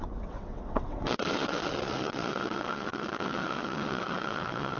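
Low road rumble inside a moving car, then an abrupt switch about a second in to a motorcycle under way: a steady rush of wind and engine noise with a constant hum.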